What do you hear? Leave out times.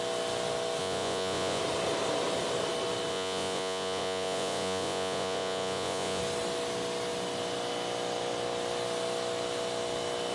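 Pressure washer running steadily: an even machine tone from its motor and pump under the hiss of the water jet spraying a car's bodywork and wheel.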